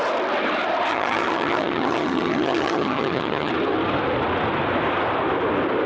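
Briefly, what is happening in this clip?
Eurofighter Typhoon's twin turbofan jet engines, loud and steady as the fighter flies overhead.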